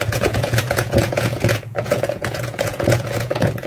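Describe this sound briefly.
Hand whisk beating basbousa batter in a plastic bowl: fast, steady clicking of the wires against the bowl.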